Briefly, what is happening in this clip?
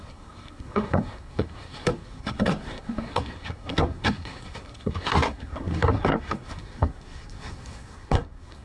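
Plywood boards being set down and slid into place over wooden storage boxes: a run of irregular wooden knocks and scrapes.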